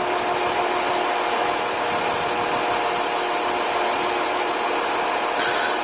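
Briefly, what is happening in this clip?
Stationary passenger train's underfloor equipment running: a steady mechanical hum with several held tones over a hiss.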